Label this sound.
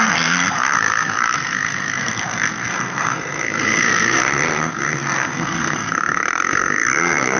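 motorcycle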